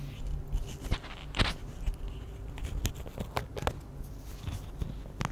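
Close handling and movement noise: cloth rustling with several sharp clicks and knocks, the loudest about three and a half seconds in, as a person sits up and touches their chest and hair near the microphone.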